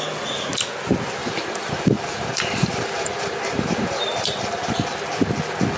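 A metal spoon clinking sharply three times while scooping quail eggs from a metal tray, with close chewing and wet mouth sounds of a full mouth in between.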